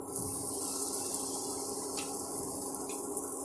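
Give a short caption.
Malpua batter hitting hot ghee in a pan.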